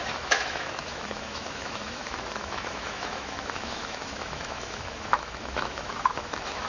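Steady outdoor hiss with a few light knocks and clicks. One sharp knock comes about half a second in, and a few small clicks follow later, from work on the formwork of a block-and-rebar roof slab.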